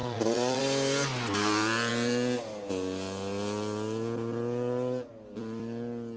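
A motorbike-type engine revving hard through several gear changes. The pitch holds high, dips briefly at each shift and picks up again, then drops away and fades near the end.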